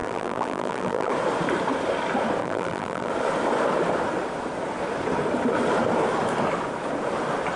recorded by the sea, near the temple od Poseidon in Sounio, Attica (Athens, Greece) with a ZOOM H5.
airplane, wind, field-recording, morning, sea, water, nature, waves